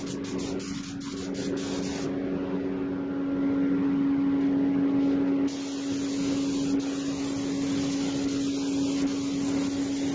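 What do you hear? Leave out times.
Paint being sprayed onto a steel wheel.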